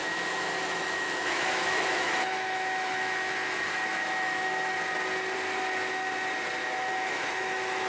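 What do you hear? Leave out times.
Yellow Network Rail on-track maintenance machine running slowly past, its diesel engine running with a steady high whine.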